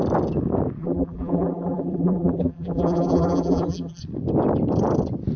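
Birds in the lakeside reeds giving harsh, high, rattling calls in three short bursts, the longest about two and a half seconds in. Underneath is a loud, steady low rush of wind on the microphone and footsteps on the shore.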